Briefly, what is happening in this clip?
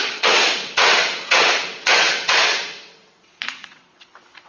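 MIG welder tack- and stitch-welding a replacement front apron onto a car's unibody frame rail.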